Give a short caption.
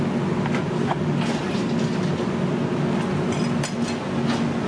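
Scattered sharp clicks and cracks as a broiled lobster's shell is broken and picked apart by hand and with a fork against a plate, over a steady kitchen hum with a low drone.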